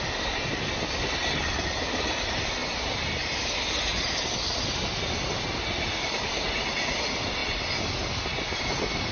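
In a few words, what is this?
freight train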